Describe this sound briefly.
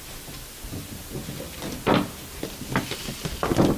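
A ball being drawn by hand from a red draw bag at a lectern: a string of knocks and rustles.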